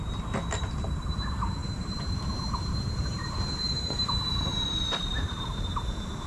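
Outdoor ambience: a low rumble of wind on the microphone, with a thin, steady high-pitched tone that drifts slightly in pitch, scattered short faint chirps and a few small clicks.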